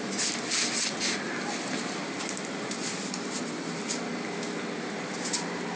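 Handling noise from a handheld camera: fingers rubbing and shifting on the body, making a cluster of rustling clicks about half a second in, then scattered ticks, over faint steady room hiss.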